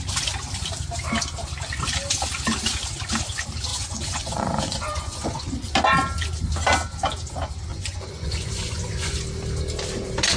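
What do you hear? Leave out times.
Hands washing in a plastic basin of water: sloshing and splashing.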